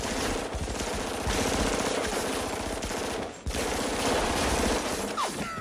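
Submachine guns firing in long, near-continuous automatic bursts, with a brief break about three and a half seconds in. The firing tapers off near the end into a few falling, ringing tones.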